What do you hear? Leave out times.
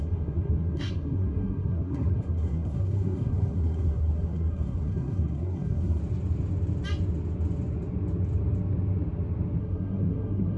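Dover Oildraulic hydraulic elevator's pump motor running steadily as the car travels up, a low hum with a few faint clicks.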